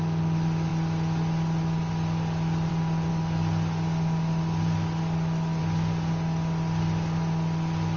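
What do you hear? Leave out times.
Suzuki DF70 four-stroke outboard motor running slowly.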